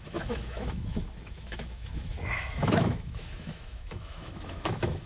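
Hand-handling noise: nylon harness webbing being pulled through the slots of a hard plastic console panel, with scattered scrapes and light clicks of the plastic and one louder scuff about three seconds in.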